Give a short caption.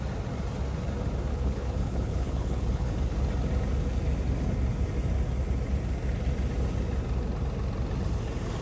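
Tractor engine running steadily to drive a corn thresher, a constant low drone under an even mechanical noise.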